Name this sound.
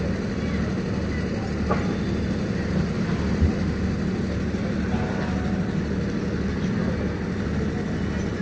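machine hum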